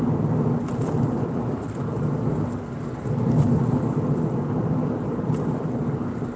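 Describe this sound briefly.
Road and engine noise of a car moving at road speed.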